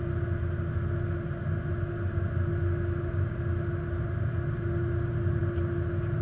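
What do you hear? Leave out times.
Steady flight-deck noise inside an Airbus A330-200 cockpit during taxi-in to the stand: a constant low rumble with a steady hum running under it, unchanging throughout.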